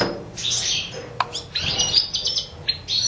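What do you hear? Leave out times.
European goldfinches singing.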